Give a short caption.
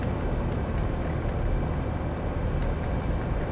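Daihatsu Copen's 660 cc four-cylinder intercooled turbo engine and road noise heard from inside the cabin while driving, steady throughout. Several short sharp knocks or creaks cut in now and then, and the engine note drops away briefly a few times.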